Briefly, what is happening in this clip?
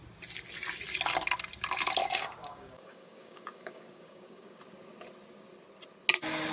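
Liquid splashing into a blender jar over chopped chillies.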